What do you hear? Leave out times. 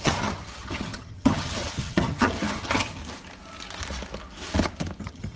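Cardboard boxes being handled and unpacked: cardboard rubbing, scraping and crinkling, with irregular knocks and thumps as a taped inner box is slid out of its outer carton.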